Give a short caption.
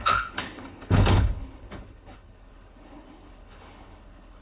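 Knocks and clatter of a passenger train's carriage door being handled.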